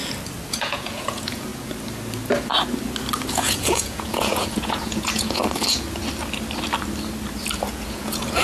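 Close-up eating sounds: noodles slurped and chewed, with many short irregular wet mouth clicks and smacks and a brief slurp near the end.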